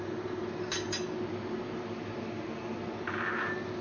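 Metal spoon stirring a pot of laksa gravy, clinking twice against the pot about a second in, then a short scrape a little past three seconds. A steady fan hum runs underneath.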